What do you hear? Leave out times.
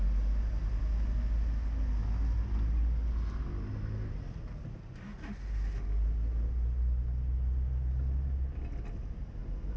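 A car passing on a wet road beside a flooded river, over a steady low rumble and the rush of floodwater.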